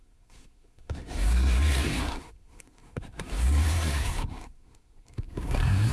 Sound effects > Objects / House appliances
Subject : A recording made for Friction series of dare, Dare2025-10 "Cardboard / Paper". Made by rubbing a cardboard box with my fingernails. Date YMD : 2025 June 21 Location : France. Hardware : Zoom H5 XY. Flimsy recording setup on pillow or something. Weather : Processing : Trimmed in Audacity probably some slicing. Normalised.